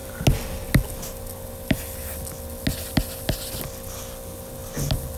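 Stylus tip tapping and clicking against a tablet's glass screen while handwriting: about eight short, sharp taps at irregular intervals, over a faint steady hum.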